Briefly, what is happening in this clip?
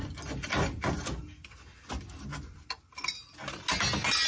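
Clunks and knocks of steel suspension parts as the stock front coil spring of a Chevy S-10 is worked loose from its seat.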